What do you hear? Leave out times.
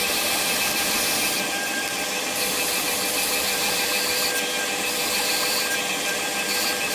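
Spindle sander motor running steadily with a whine, its red sanding sleeve grinding the curved edge of a plywood template.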